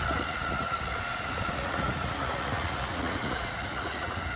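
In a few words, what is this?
train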